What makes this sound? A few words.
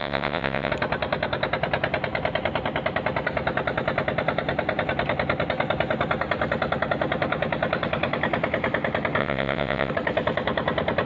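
boat engine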